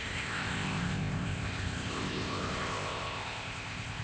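Motor scooter engine running close by at low speed, a steady low hum whose pitch shifts about two seconds in.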